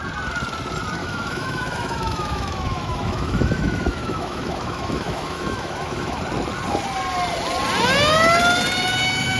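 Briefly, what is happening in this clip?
Several emergency-vehicle sirens sounding at once, wailing up and down in overlapping sweeps.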